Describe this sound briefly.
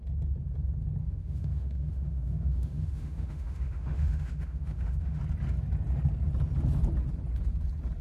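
Lada Samara 2109 (VAZ-2109) driving on a test drive after a gearbox repair: a low, steady engine and road rumble.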